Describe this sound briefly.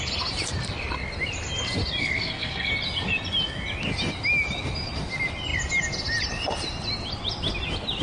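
Many small birds chirping and twittering in the background, with a few low thumps.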